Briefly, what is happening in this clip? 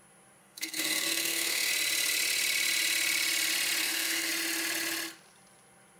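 Bowl gouge cutting spalted ash on a running wood lathe.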